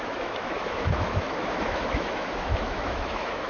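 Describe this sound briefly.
Steady rush of the muddy, monsoon-swollen San Pedro River, heard from an inflatable kayak at the bank.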